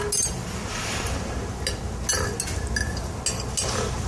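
Forks and knives clinking against ceramic plates as food is cut for tasting: several short, sharp clinks spread through, over a low room hum.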